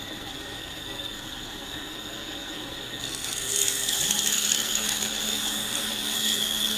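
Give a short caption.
Pegas scroll saw with a number 9 blade running.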